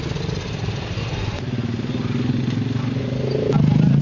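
Street traffic with a motorcycle engine running close by, its steady drone getting louder near the end.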